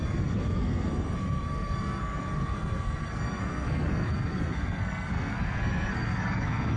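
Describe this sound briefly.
Electric-over-hydraulic dump bed hoist (Omaha Standard 519) running as the bed is raised.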